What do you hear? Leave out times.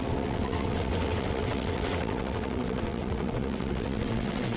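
A low, steady rumbling drone with several held tones, fading slowly.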